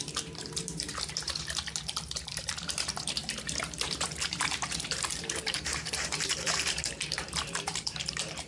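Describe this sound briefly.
Water from a bathroom sink faucet trickling into the basin: a rapid, irregular patter of drops over a faint low steady hum.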